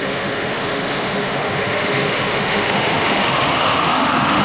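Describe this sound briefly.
An engine running steadily, a low hum with a loud hiss that grows gradually louder.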